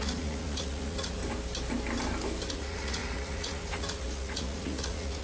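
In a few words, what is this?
ticking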